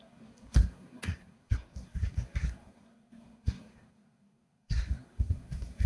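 Typing on a computer keyboard: irregular runs of keystrokes, stopping for about a second past the middle, then starting again.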